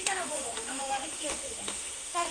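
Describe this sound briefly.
Wooden spatula stirring and scraping a thick onion, tomato and mint masala frying in oil in an aluminium pot: a steady sizzle with squeaky scrapes against the pot and a few knocks of the spatula.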